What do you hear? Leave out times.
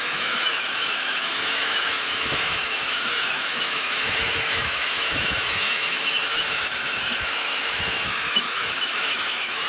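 Angle grinder clamped in a bench vise, running with a high whine while a metal part is pressed against its spinning wheel, its pitch wavering as the load changes.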